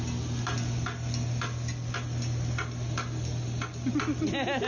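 Metal spatulas clicking against a hibachi steel griddle about twice a second, over a steady low hum. About four seconds in, a voice rises and falls in pitch briefly.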